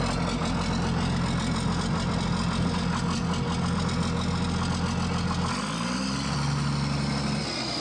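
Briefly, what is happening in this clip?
Large diesel tractor engines idling steadily.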